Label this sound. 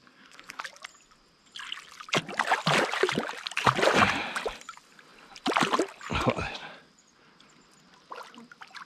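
fish splashing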